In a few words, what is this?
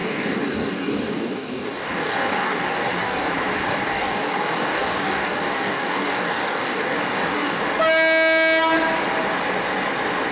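electric locomotive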